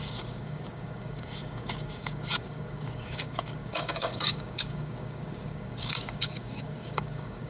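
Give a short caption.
Scissors snipping through coloured paper in short, scattered cuts, a few snips at a time.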